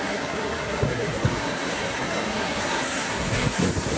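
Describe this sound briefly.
Two diesel locomotives hauling a work train of yellow track-laying machines past at low speed: engines running and wheels rolling, with irregular low knocks.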